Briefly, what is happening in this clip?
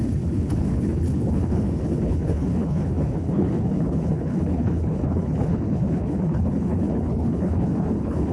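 Boeing 737-400's CFM56 turbofan engines heard from inside the cabin over the wing.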